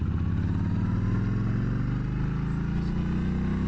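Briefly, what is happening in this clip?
Yamaha V Star 1300 V-twin pulling away from a stop and accelerating up through the gears.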